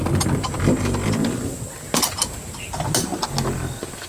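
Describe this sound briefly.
Footsteps of a person walking with a large woven bamboo back basket, with short creaking clicks.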